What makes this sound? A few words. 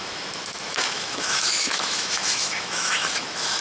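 bore snake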